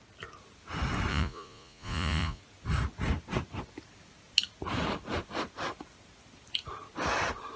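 Short puffs of breath blowing on hot udon noodles to cool them: about a dozen puffs, some about half a second long, others quicker.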